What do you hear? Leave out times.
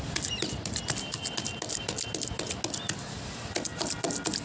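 Hands squeezing and pressing wet cement paste in a plastic bucket: a low, muddy squishing.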